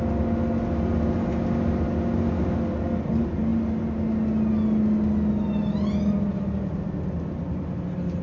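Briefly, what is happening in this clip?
Volvo Citybus diesel engine running while the bus drives, heard from inside the passenger saloon.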